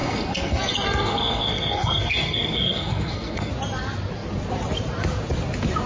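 Dodgeballs bouncing on an outdoor hard court: scattered single thuds, the sharpest about one and a half seconds in, among children's voices. A shrill steady tone runs for about a second and a half near the middle.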